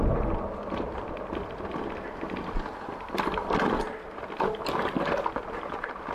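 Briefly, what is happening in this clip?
E-bike rolling down a gravel road: a steady crunch and hiss from the tyres, with irregular rattles and knocks as the bike goes over bumps.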